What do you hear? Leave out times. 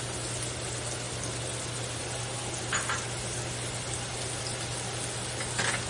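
Minced onion and garlic sizzling in butter in a stainless steel pan: a steady sizzle over a low steady hum.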